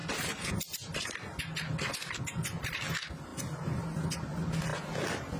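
Quick clicks, taps and rustles of cosmetic bottles and plastic packaging being handled and packed into a clear plastic makeup organizer bag, over a low steady hum.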